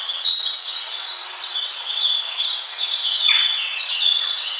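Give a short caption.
Birds singing.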